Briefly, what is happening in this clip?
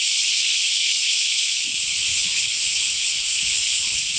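Chorus of cicadas in the trees: a loud, steady, high-pitched buzzing that does not let up.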